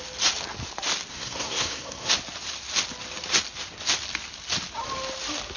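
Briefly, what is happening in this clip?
Footsteps crunching through dry leaves at a steady walking pace.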